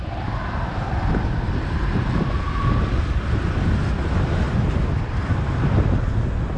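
Wind buffeting the microphone of a camera on a moving vehicle, over a steady low rumble of riding along a rough concrete lane.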